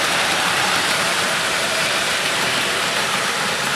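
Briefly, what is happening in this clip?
Many battery-powered Plarail toy trains running at once on blue plastic track and spiral towers: a steady, dense clatter of small electric motors and plastic wheels on the track.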